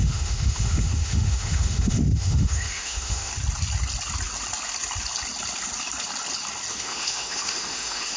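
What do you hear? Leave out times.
Water spouting from a pipe outlet and splashing onto rocks into a small pool: a steady, even gush.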